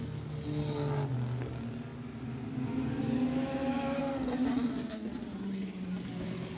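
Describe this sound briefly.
Renegade-class stock cars racing on a short oval. The engines rise and fall in pitch again and again as the cars go through the turns and pass close by.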